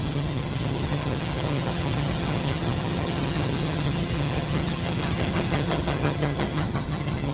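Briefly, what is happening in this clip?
Freight train cars rolling past, their steel wheels clicking and rumbling steadily over the rails.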